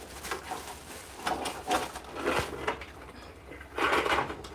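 Live rock crabs being pushed down into a cooking pot: hard shells scraping and clacking against each other and the pot in irregular knocks, with a louder scrape about three and a half seconds in.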